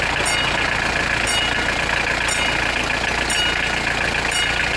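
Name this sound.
crossing bell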